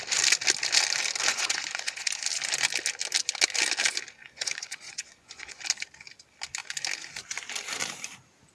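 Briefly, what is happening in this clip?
A small clear plastic bag crinkling as a hand rummages in it for a cable tie.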